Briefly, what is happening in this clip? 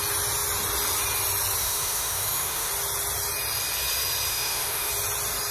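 Makita DA3000R corded angle drill running free at full speed.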